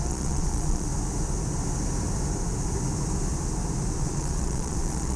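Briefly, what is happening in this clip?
Cabin noise inside a Pilatus PC-6 Porter in a descent: the steady drone of engine and propeller with rushing air and a high, even whine over it.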